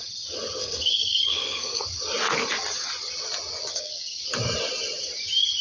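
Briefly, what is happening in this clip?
A steady high-pitched insect drone with a few short bird chirps, over rustling and occasional soft knocks as durian fruits are handled and set down on the dirt.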